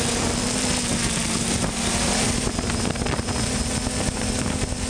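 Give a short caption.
3DR Solo quadcopter's motors and propellers buzzing steadily, heard up close from the drone's own onboard camera, with wind noise on the microphone. The hum's pitch wavers as the drone manoeuvres.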